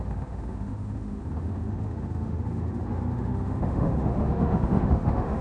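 Motorcycle engine running and accelerating, pitch rising and getting steadily louder, heard over a low wind rumble at the helmet.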